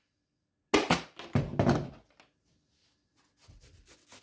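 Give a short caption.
Pneumatic upholstery staple gun firing staples through padding into a wooden frame: more than a dozen sharp shots, spread unevenly and often in quick pairs. Softer rustling of the padding is heard between them.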